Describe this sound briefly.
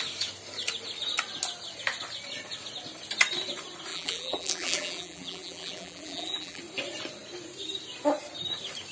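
Eating sounds: chewing and lip smacks, with fingers working rice on a steel plate in many small clicks. Bird calls sound in the background.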